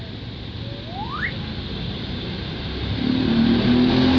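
Street traffic noise with a motorcycle engine coming closer, growing louder from about three seconds in. A short rising chirp sounds about one and a half seconds in.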